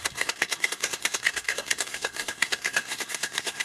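Ice cubes rattling inside a metal cocktail shaker that is being shaken hard, a rapid, even rhythm of sharp clacks, chilling the drink.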